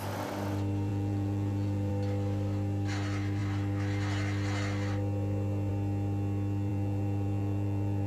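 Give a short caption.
Drilling machine's spindle motor running with a steady hum.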